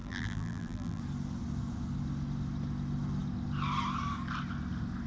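Audi Quattro's five-cylinder engine idling steadily at the start line, a continuous low lumpy running note. A short higher-pitched sound cuts in briefly about three and a half seconds in.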